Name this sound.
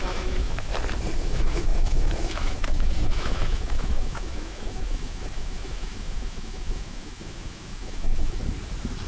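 wind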